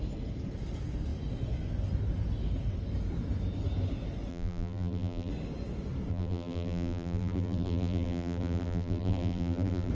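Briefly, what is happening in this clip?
Double-stack intermodal freight cars rolling past on the main line.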